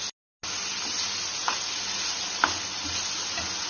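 Chopped onion and capsicum with tomato and chilli sauce sizzling in hot oil in a pan, cutting out briefly just after the start. A steel slotted spoon stirring them gives a few light clicks against the pan.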